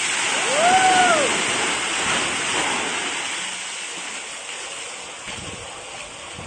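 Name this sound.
water bucket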